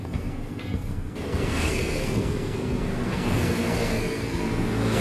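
Road traffic driving past on a busy street: engine rumble, with the noise swelling about one and a half seconds in as vehicles come closer.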